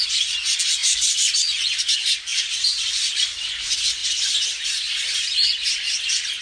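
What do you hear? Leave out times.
A flock of English budgerigars chattering: a dense, continuous mix of high chirps and warbles from many birds at once.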